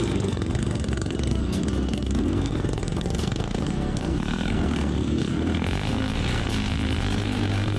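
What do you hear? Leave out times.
Honda CRF 230 trail motorcycle's single-cylinder four-stroke engine running steadily, heard from the rider's own bike.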